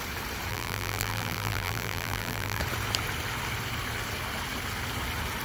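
Water running over rocks into a pond, a steady trickling and splashing, with a low steady rumble underneath.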